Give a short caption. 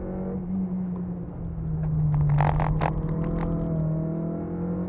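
Car engine heard from inside the cabin, pulling hard under acceleration.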